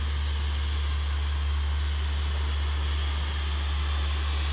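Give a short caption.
Sentinel geared steam locomotive drawing its train slowly in, growing steadily louder as it nears.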